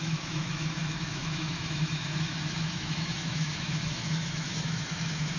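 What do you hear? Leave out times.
Shay geared steam locomotive standing with steam up: a steady hiss of escaping steam over a low hum.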